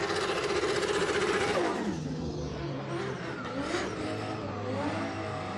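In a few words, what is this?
car engine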